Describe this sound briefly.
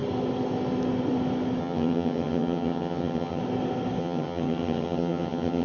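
Cooling fan of a Coors Light beer dispenser refrigerator running behind its vented grille: a steady mechanical hum with one strong low tone over an even whir.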